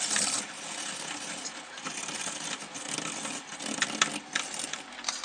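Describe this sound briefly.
Coconut half being shredded on a rotary coconut scraper: a steady scraping rasp with a mechanical hum and many small clicks as the gratings land on a steel plate.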